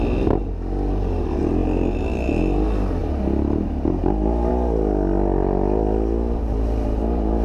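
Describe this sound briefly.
BMW R1200GS Adventure's boxer-twin engine through an aftermarket SC Project GP exhaust, revving up and easing off again and again at low road speed, over a deep rumble. A few short sharp clicks break in now and then.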